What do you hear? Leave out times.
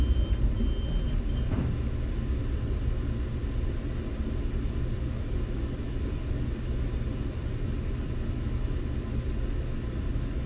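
Steady low rumble of a stationary Metrolink commuter train with its diesel power idling, heard from inside the passenger coach.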